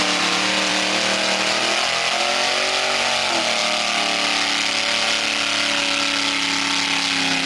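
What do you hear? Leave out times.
Chevrolet S-10 mud truck's engine running loud under hard load as its 44-inch Boggers tires spin through deep mud.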